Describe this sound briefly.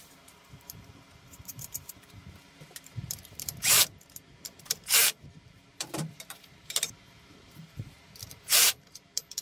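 Steel parts of a homemade armature-lathe fixture clinking and rattling as they are handled in a bench vise.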